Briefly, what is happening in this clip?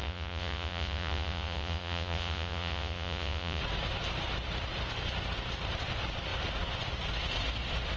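Steady low rumble of wind buffeting the microphone, over an even outdoor background hiss with no distinct events.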